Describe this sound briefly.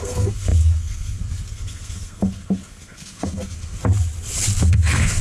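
Footsteps crunching through dry grass and brush at an irregular walking pace, with brush swishing against clothing, over low buffeting rumble on a body-worn microphone.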